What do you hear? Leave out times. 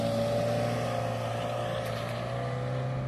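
4x4 SUV engines working in soft sand.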